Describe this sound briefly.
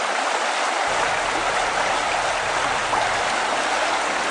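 Steady rushing of running stream water, an even wash of sound without breaks.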